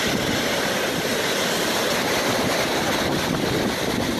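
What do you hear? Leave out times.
Small waves breaking and washing up a sandy beach at high tide.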